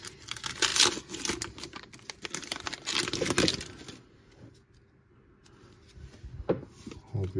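Plastic wrapper of a 2023 Bowman baseball card pack being torn open and crinkled as the cards are pulled out, for about four and a half seconds. Then it goes quiet, with a single brief tap near the end.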